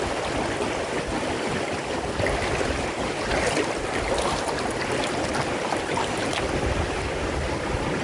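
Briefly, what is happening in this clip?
Mountain stream water flowing over rocks, a steady rush.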